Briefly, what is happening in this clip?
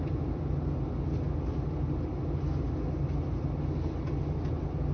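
Steady low machinery hum inside a cargo ship's walk-in refrigerator, with a few faint knocks as produce and crates are handled.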